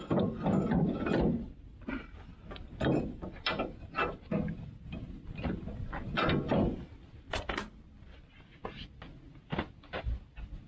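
Trailer hitch ball mount being handled in a pickup's receiver hitch: irregular metal clanks, clicks and rattles, loudest near the start and again about six and a half to seven and a half seconds in.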